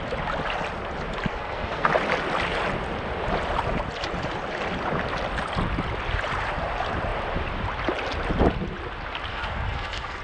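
Sea kayak under way in choppy water: water sloshing and splashing around the hull and paddle, with a few louder splashes, and wind blowing on the microphone.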